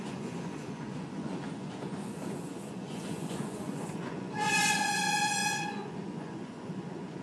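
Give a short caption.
R142 subway train running on elevated track, a steady rumble of wheels on rail.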